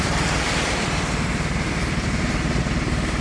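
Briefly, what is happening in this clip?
A car's engine and road noise heard from inside the moving car, a steady low rumble.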